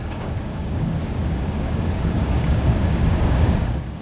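Low steady rumble of room noise with a faint hiss, slowly growing a little louder toward the end.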